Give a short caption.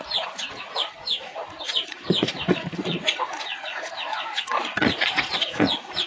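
Chickens in the background.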